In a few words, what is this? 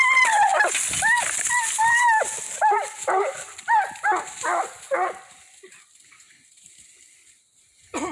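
dog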